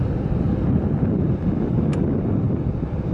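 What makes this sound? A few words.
ship engine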